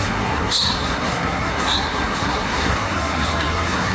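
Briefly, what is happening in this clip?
A small bird chirping.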